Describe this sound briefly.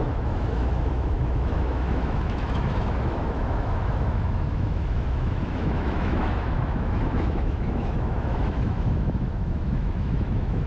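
Steady low rumble of a moving vehicle in city traffic.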